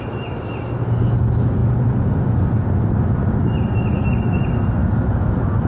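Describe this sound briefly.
Outdoor ambience.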